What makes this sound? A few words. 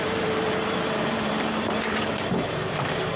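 hum, door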